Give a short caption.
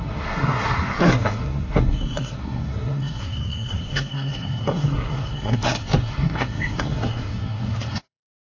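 Car engine humming steadily, heard from inside the cabin.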